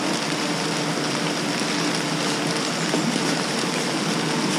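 Steady hiss of rain falling in the forest, with a faint steady hum underneath and a few faint clicks around the middle.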